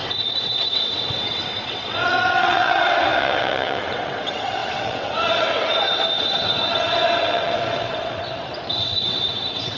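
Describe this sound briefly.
Indoor volleyball match in a gym hall: ball hits and play on the court, with players and spectators shouting and chanting in loud swells.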